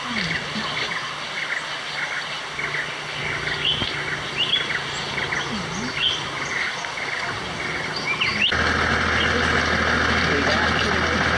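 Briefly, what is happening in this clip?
Birds chirping: many short rising chirps come at irregular intervals over a faint steady background.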